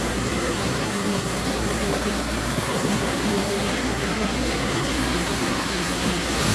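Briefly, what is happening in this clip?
Automatic car wash tunnel equipment running.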